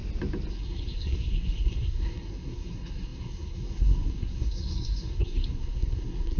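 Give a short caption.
Steady low rumble of wind on the microphone.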